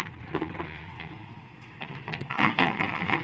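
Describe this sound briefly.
JCB 3DX backhoe loader's bucket working a pile of broken stone and rubble.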